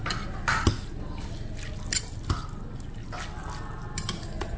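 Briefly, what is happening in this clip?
Metal spoon and fork stirring noodles and broth in a soup bowl: soft sloshing of the soup with light, irregular clinks of metal against the bowl.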